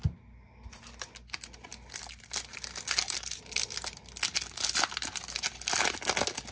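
Foil wrapper of a Topps baseball card pack crinkling and tearing as it is opened by hand, starting about half a second in and busiest in the middle.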